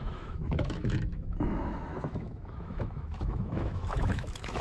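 Water sloshing and splashing at the side of a boat, with the loudest burst of splashing about four seconds in as a hooked bass thrashes at the surface.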